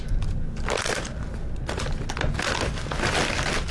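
Foil-and-plastic candy wrappers crinkling irregularly as a hand sifts through a pile of wrapped candies, busiest about a second in and again from about two and a half to three and a half seconds in.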